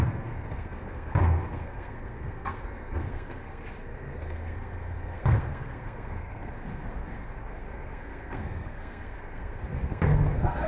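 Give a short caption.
A rubber ball striking a wall and bouncing on paving.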